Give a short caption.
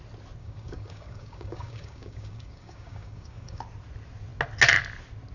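Foot scrub being scooped and worked by hand: soft wet handling sounds over a steady low hum.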